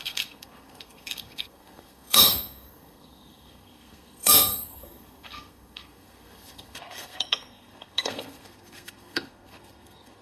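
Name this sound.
workshop machinery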